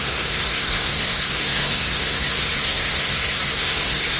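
Chickpeas and onions frying in hot oil in a pan, a steady sizzle.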